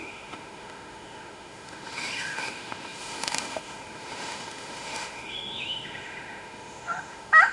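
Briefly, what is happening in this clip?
Turkey yelping.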